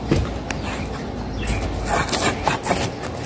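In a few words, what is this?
food wrapper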